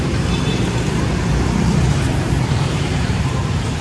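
Road traffic: cars and other motor vehicles running close by in a steady low rumble that swells slightly about two seconds in.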